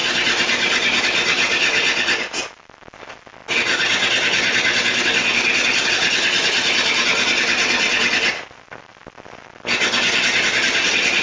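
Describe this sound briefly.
Friction-fire drill.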